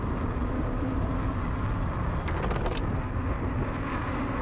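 Wind buffeting the microphone and rolling noise of a bike ridden over city pavement, with a faint steady hum underneath. A brief clatter of rattling clicks comes about halfway through.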